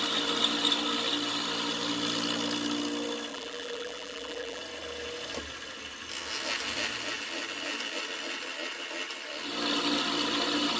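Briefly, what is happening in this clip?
Vertical milling machine taking light 30-thou passes with an end mill to cut a taper on a metal clamp jaw: steady spindle whine with cutting noise.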